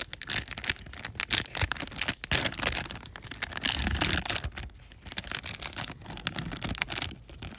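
Foil wrapper of a Topps trading-card pack crinkling in the hands as it is worked open and torn. The crackling is dense for about five seconds, then quieter.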